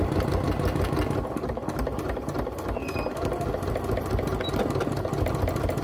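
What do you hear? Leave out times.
Elna Excellence 720 Pro sewing machine stitching a seam through layered cotton fabric at a steady speed. It starts suddenly and runs as a fast, even patter of needle strokes.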